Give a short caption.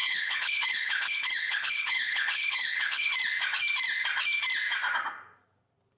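Birds squawking and calling loudly and without pause, in a fast repeating pattern.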